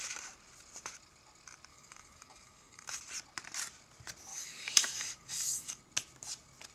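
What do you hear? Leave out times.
A sheet of origami paper being folded in half and its crease pressed flat by fingers: rustling and crinkling with sharp crackles. It comes in bursts.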